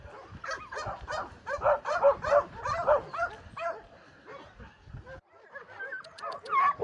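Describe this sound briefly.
Many dogs barking and yelping at once in an overlapping chorus, with whimpers among the barks.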